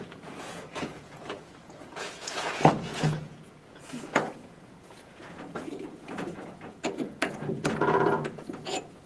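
Scattered light metallic clicks and knocks from an old Logan three-jaw lathe chuck being worked with its chuck key as a long fluted tool shank is drawn out of the jaws.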